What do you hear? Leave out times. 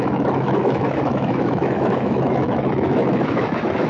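Cessna 210's six-cylinder piston engine and propeller droning steadily in flight, under heavy wind rush over the wingtip-mounted microphone.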